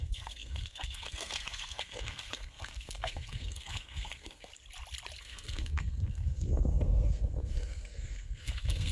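A Border Collie puppy wading in a shallow stream, water sloshing and splashing around its legs in short irregular splashes. A low rumble runs underneath and swells in the second half.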